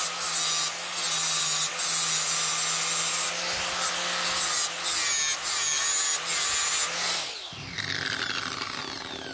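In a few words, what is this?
power tool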